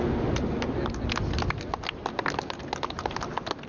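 A small group clapping: scattered, uneven hand claps that thin out and fade near the end.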